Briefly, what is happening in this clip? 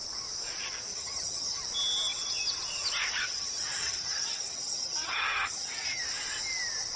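Birds calling in a forest ambience.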